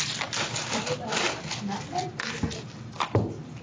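Low, untranscribed talk in a small room, with scattered clicks and rustling handling noises and one sharp knock about three seconds in.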